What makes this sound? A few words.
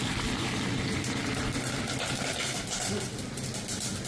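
frying pan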